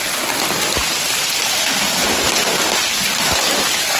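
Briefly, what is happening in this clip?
Heavy rain mixed with hail falling on roofs and pavement.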